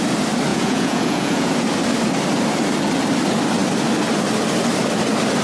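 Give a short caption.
Small waterfall and rocky stream rushing steadily.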